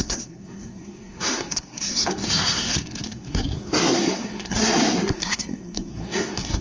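Replacement tap seat being screwed by hand into a worn shower-tap body with a small hand tool: irregular metal scraping and rasping in short turns, with a few sharp clicks.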